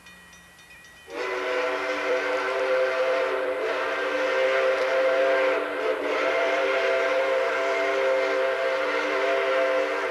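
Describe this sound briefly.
Steam whistle of a Baldwin 2-8-2 steam locomotive, Oregon Pacific & Eastern No. 19. After a long quieter stretch of the approaching train.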